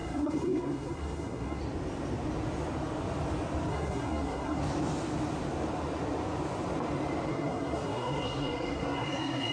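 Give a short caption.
Kawasaki R62 subway car (Bombardier Groupswitch propulsion, GE 1257E1 traction motors) running: a steady rumble of wheels on rail.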